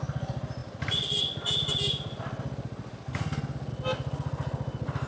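A motorcycle engine running under way with a fast, even beat, growing louder a little past halfway through. About a second in, a high, thin tone sounds twice in quick succession.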